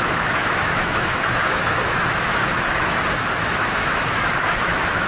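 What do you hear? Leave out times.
Steady rain falling on tree leaves, an even hiss.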